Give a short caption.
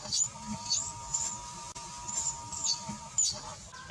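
Long-tailed macaque cries.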